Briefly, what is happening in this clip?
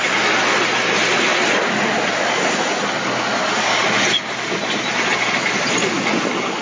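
Diesel dump truck engines running while the beds are raised to tip soil.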